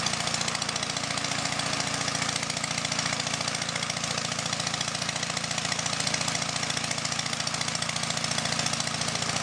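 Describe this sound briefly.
The engines of a replica Port Victoria PV8 Eastchurch Kitten and an SE5a, two First World War biplanes, running together at a steady, even speed.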